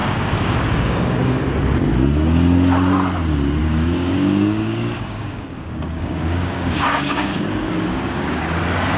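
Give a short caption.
Several modified cars pulling away one after another, their engines revving up through the gears in repeated rising sweeps over tyre and road noise.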